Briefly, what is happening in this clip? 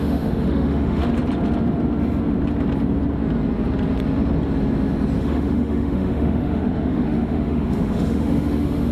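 Ponsse Buffalo forestry machine's diesel engine running steadily under load.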